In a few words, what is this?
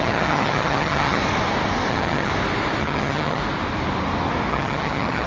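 road traffic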